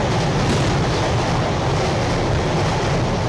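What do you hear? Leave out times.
Fireworks display heard very loud: a continuous deep rumble of shell bursts and their echoes.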